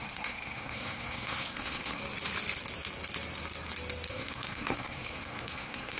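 Wood campfire crackling, with irregular small pops and snaps over a steady hiss; one sharper snap about four and a half seconds in.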